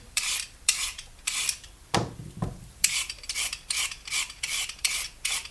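Vegetable peeler scraping down a raw carrot in quick, repeated strokes, about two a second, peeling off the skin.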